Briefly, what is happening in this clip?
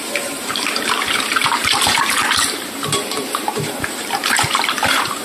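Wire whisk beating a thin milk-and-egg custard mixture in a glass bowl: faint, quick sloshing with light irregular scratches and ticks of the wires.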